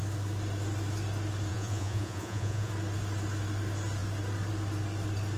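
A loud, steady low hum, like an appliance motor or electrical hum, that neither rises nor falls.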